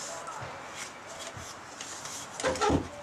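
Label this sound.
hands on table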